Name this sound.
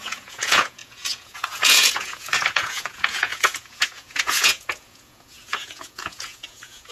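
paper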